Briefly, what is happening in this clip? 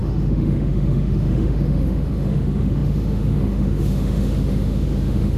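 Scania Omnicity N230UD double-decker bus engine running steadily under way, heard from inside the passenger saloon along with road noise.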